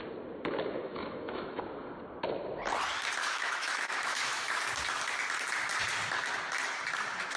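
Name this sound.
applause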